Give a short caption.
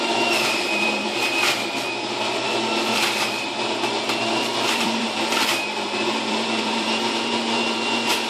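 Electric juicer motor running steadily as leafy greens are pushed down its feed chute. Its high whine dips in pitch and climbs back a few times as it is loaded, with short clattering crackles of produce being shredded.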